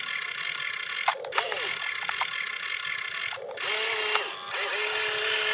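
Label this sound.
RC excavator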